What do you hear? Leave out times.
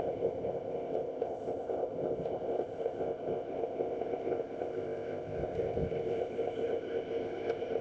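Underwater sound heard through a diver's camera: a steady mechanical drone with irregular bubbling and fizzing spurts.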